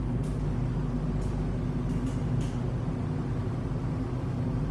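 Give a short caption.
Fume extractor fan switched on.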